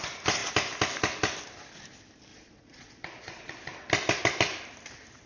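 Paintball marker firing in two quick volleys of sharp pops, about five shots a little under a second in, then about four faster shots just past three and a half seconds in.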